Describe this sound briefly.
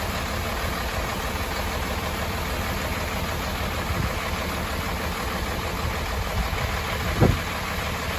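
Scania 93M's six-cylinder diesel engine idling steadily while it drives the rollback bed's hydraulics.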